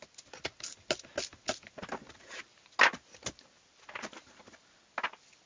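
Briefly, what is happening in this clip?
Hands working inside a Durst RCP20 print processor's plastic housing: a run of irregular light clicks and knocks as old tubing is pulled off its fittings and hand tools are picked up and set down.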